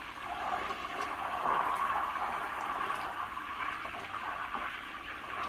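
Melted butter simmering in a steel pot on a low flame, a steady bubbling hiss as its water cooks off on the way to ghee.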